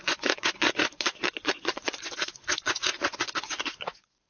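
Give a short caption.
Close-miked chewing of crispy fried chicken: a dense, rapid crackle of crunching batter crust, broken by a few brief pauses.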